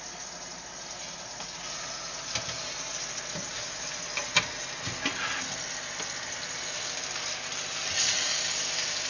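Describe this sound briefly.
Steak sizzling on the hot sear plate of a Ninja Foodi air fryer oven.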